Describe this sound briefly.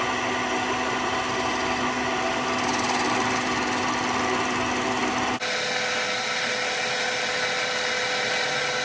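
Bridgeport vertical milling machine running.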